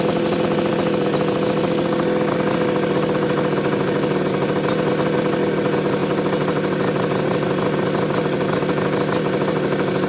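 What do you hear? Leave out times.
1972 Yamaha R5C's air-cooled two-stroke twin idling steadily at about 2,000 rpm while warming up after a cold start.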